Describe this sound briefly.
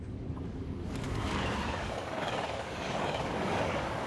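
A train passing close by.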